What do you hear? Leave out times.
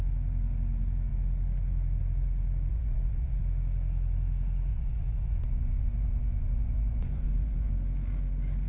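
Steady low rumble of a double-decker bus's engine and running gear, heard from inside on the upper deck while it drives along.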